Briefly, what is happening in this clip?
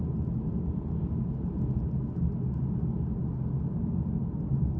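Steady low rumble of a car driving along at speed, heard from inside the cabin.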